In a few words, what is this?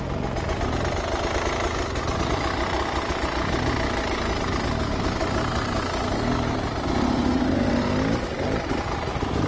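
motorcycle engine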